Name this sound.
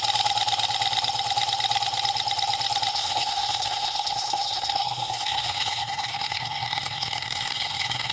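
electric motor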